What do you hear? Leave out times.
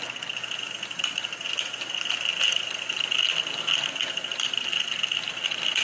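Small model train locomotive running along its track: a steady high motor-and-gear whine with irregular clicking and rattling of wheels over the rails.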